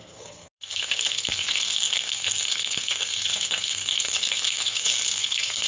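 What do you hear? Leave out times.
Hands swishing vegetables in a plastic basin of water, with light splashing. After a sudden cut, small fish frying in oil in a pan: a loud, dense sizzle full of fine crackles.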